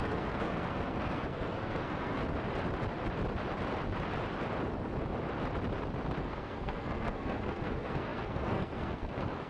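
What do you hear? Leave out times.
Loud, steady wind rushing over the microphone of a motorcycle's on-board camera at road speed, covering the sound of the bike.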